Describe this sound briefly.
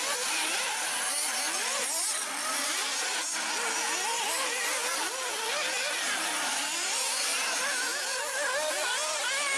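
Many 1/8-scale off-road nitro RC buggy engines buzzing at once, their high pitches rising and falling over one another as they rev.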